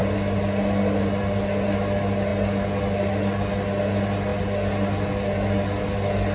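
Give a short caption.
Hotpoint WM63P front-loading washing machine running, its motor turning the drum with a steady hum.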